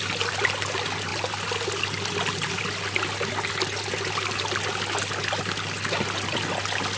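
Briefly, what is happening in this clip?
Water swirling and draining down a whirlpool hole: a steady rush of running water, with a low hum underneath.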